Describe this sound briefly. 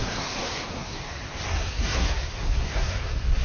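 Wind buffeting the microphone over the rush of sea water along a sailing yacht's hull, with a heavy low rumble and uneven surges of hiss.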